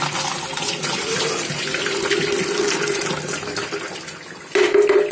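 Whey and curds of freshly split milk poured from a pan through a cotton cloth into a steel strainer: a steady splashing pour of liquid. Near the end come a few sharp, loud knocks.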